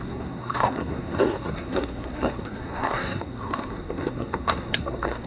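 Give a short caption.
Crunching and chewing of Takis rolled corn tortilla chips.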